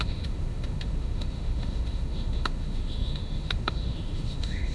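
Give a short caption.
Great spotted woodpecker pecking at food in a plastic feeder tray: irregular, sharp single taps, with a few short bird chirps in between.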